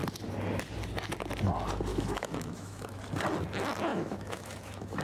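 Crinkling and crackling plastic shrink-wrap and a cardboard box being handled while a Dyson Supersonic hairdryer box is unwrapped: irregular sharp clicks and rustling swishes.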